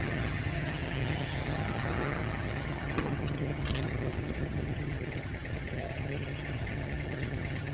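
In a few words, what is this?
background noise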